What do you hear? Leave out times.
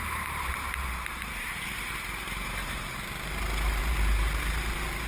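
Go-kart engine running hard, its pitch rising and falling through the bends, heard from a camera mounted on the kart, with a heavy low rumble that swells and fades.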